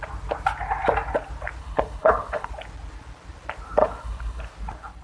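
Wooden pestle pounding tomato, onion and boiled potato in a stone mortar: a run of irregular thuds, two or three a second, the loudest about two seconds in and near the end.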